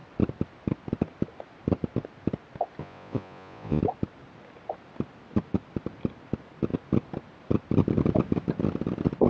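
A string of light, irregular clicks and ticks as a fish is reeled in on a spinning reel, turning to a busier clatter of taps near the end as the yellow bass is lifted into the boat.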